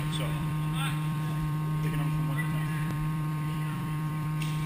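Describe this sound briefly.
A steady low electrical hum.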